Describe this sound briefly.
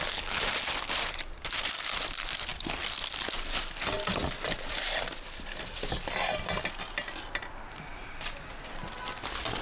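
Baking parchment and aluminium foil crinkling and rustling as they are peeled back from a roasted joint of meat.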